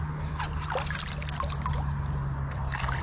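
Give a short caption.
Small water splashes and drips at a boat's side, scattered and irregular, over a steady low hum.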